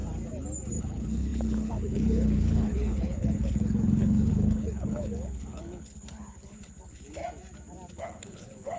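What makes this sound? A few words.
voices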